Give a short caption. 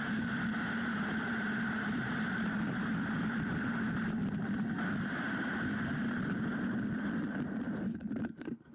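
Steady drone and road noise from a moving bicycle, with wind on the bike-mounted camera's microphone.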